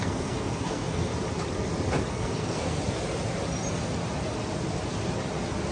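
Battered fish pieces deep-frying in a large karahi of hot oil: a steady, dense sizzle.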